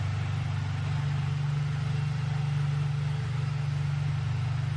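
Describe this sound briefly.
Ferrari 550 Barchetta's 5.5-litre V12 idling steadily.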